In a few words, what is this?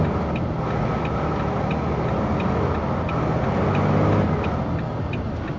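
engine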